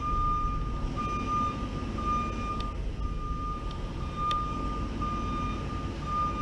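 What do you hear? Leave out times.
Tow truck's backup alarm beeping in an even, repeating pattern while the truck reverses, over the low, steady running of its engine.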